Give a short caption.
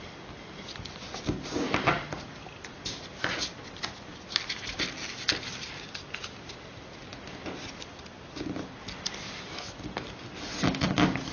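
A square of white paper being folded by hand into an origami crane base: rustling, crinkling and crisp crease sounds as the paper is pressed and flattened, with louder bursts of handling a few times.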